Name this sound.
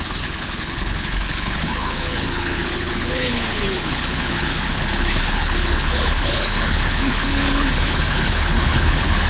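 diesel locomotive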